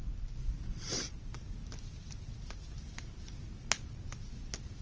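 Hand-kneaded ball of wet clay being patted and squeezed between the palms to press out air bubbles and make it denser, giving faint scattered clicks and slaps, one sharper near the end. A short sniff about a second in.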